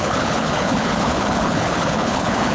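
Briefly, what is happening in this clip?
A small mountain creek rushing steadily as it spills over a fallen log into a shallow, rocky pool.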